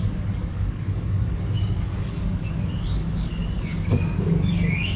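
Small birds chirping in short, high, squeaky calls several times, busier near the end, over a steady low rumble.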